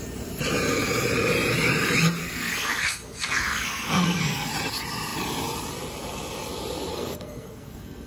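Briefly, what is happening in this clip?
Self-serve car wash vacuum running with a steady rush of air.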